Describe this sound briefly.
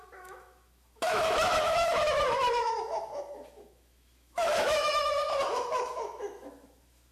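A man imitating animal sounds with his mouth and voice.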